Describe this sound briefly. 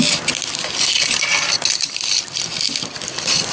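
Metal spatula clinking and scraping in a pan as food is stirred, a quick irregular run of small metallic clicks.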